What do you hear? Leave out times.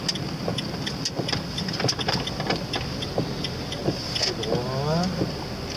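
Steady car-cabin noise from a car driving on rain-soaked roads.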